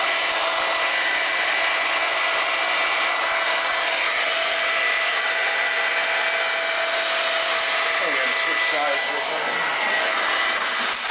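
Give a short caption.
Handheld hair dryer blowing steadily, heating a vinyl sticker on a motorcycle fairing to soften its adhesive for peeling.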